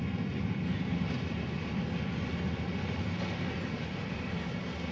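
Electric narrow-gauge railcar and open-sided coaches climbing a grade, giving a steady running rumble with a faint high whine above it.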